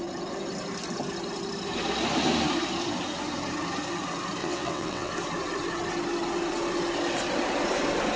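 Parked Ford police SUV idling, a steady engine hum that grows louder from about one and a half seconds in, with a few faint ticks now and then.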